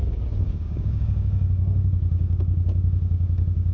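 ATV engine running steadily at low revs with an even, pulsing exhaust note as the quad drives off across rough ground. A couple of light clicks sound about two and a half to three seconds in.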